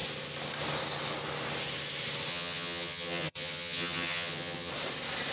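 Steady hissing noise over a low, even hum.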